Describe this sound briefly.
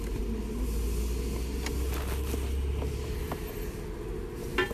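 Ride noise from an e-bike on pavement: a steady low rumble of the tyres and the moving bike.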